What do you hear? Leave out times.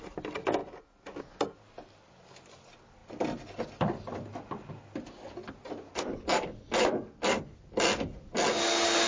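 Electric pressure washer running and spraying water: a loud steady motor whine over the hiss of the spray.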